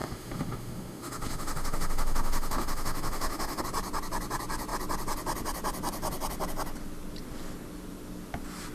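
Fountain pen nib (Sailor 1911S with a zoom nib) scratching across notebook paper in fast back-and-forth zigzag strokes. A dense rhythmic scratching starts about a second in, lasts about six seconds, then gives way to a few faint pen-on-paper scratches.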